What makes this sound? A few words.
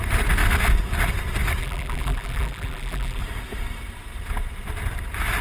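motorcycle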